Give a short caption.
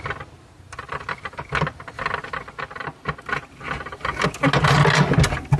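Plastic clicks, knocks and rattles from a toy tow truck's crane boom and hook being moved by hand.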